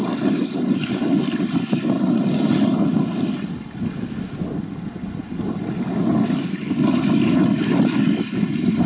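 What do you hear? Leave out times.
Low, steady rumble of a large container ship under way, passing close by.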